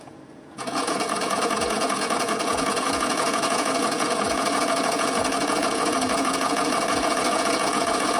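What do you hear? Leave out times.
Electric sewing machine stitching lace, with a fast even rattle of the needle.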